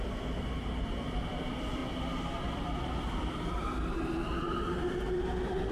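Tsukuba Express electric train moving at the platform, with a steady low rumble. From about halfway through, the traction motors' whine rises in pitch as the train picks up speed.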